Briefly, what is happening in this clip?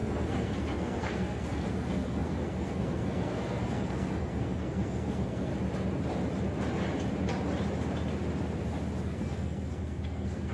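Tunnel car wash machinery running: a steady low mechanical hum with rattling and a few faint knocks, from the conveyor and the red cloth mitter curtain swinging over a vehicle.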